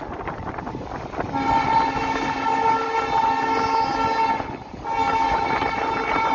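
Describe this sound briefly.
The moving train's horn sounds in steady blasts.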